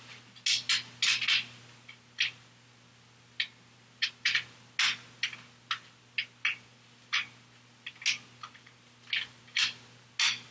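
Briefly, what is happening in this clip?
Wing nut being screwed by hand onto the threaded top of a backdrop stand: a run of short, irregular metal clicks and scrapes, over a faint steady low hum.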